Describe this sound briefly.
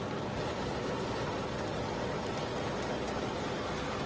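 John Deere 2038R compact tractor's three-cylinder diesel running with a rear-mounted John Deere 665 rotary tiller working the ground, a loud steady mechanical din.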